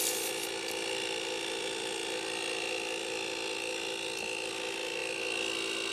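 Small portable air compressor running steadily with a high whine as it inflates a freshly plugged SUV tyre.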